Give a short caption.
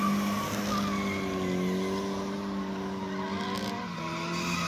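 Several drift cars running hard on a track, their engines revving up and down in overlapping pitches while tyres squeal through slides.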